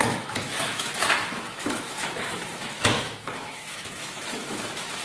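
Cardboard pump box being opened by hand: flaps and packaging rustling and scuffing, with several sharp knocks, the loudest about two and a half seconds in.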